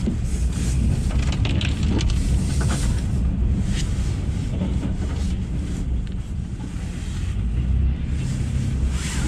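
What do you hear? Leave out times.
Honda Ridgeline's 3.5-litre V6 running and its tyres working through snow, heard from inside the cabin.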